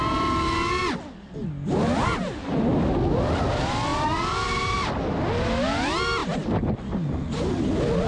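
GEPRC Mark 5 FPV quadcopter's motors and propellers whining, the pitch swooping up and down with the throttle. The whine drops away briefly about a second in, then climbs sharply again, with more swoops near the end.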